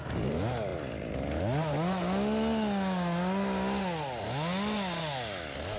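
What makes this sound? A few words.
chainsaw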